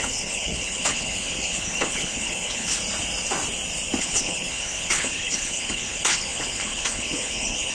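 Crickets chirring steadily at night, with a few light clicks or knocks scattered through, the sharpest about six seconds in.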